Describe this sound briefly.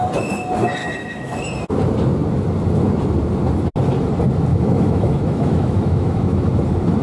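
Alishan Forest Railway narrow-gauge train running on a curve.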